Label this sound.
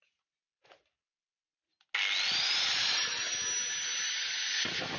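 angle grinder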